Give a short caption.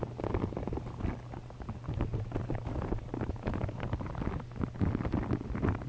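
A soft, textured green elephant squeeze toy squeezed and rubbed against a foam-covered microphone, giving dense rapid crackles and rustling right at the mic.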